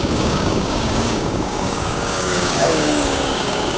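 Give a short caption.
ASP 61 four-stroke model engine of an RC Spacewalker II flying overhead, a steady propeller drone whose pitch rises and falls as the plane passes and changes throttle.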